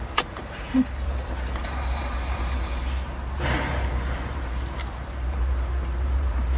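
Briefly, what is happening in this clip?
Slurping and chewing on a raw geoduck siphon.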